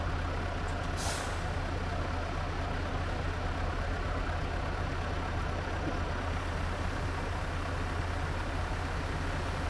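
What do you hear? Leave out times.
Heavy dump truck's diesel engine idling steadily.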